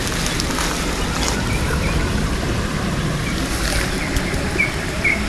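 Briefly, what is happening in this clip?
Shallow rocky stream running steadily.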